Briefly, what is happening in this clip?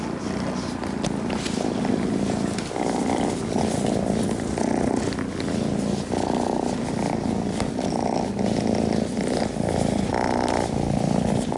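Kittens purring steadily and strongly, close to the microphone, with short brushing sounds now and then as a hand strokes their fur.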